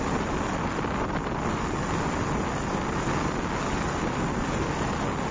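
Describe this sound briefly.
Steady wind rushing over the microphone of a motorcycle moving at speed, with the bike's running noise underneath.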